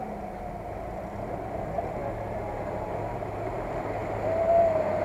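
Land Rover's engine running at low revs as it crawls through a flooded, muddy track toward the camera, growing louder as it comes closer. A thin whine comes in near the end.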